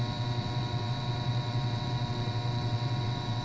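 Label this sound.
electrical hum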